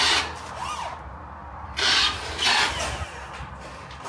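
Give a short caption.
Rasping, scraping strokes of hand-tool work.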